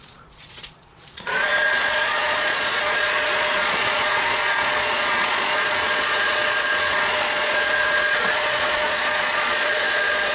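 Electric heat gun switched on about one and a half seconds in, then running steadily: a fan rush with a steady whine over it.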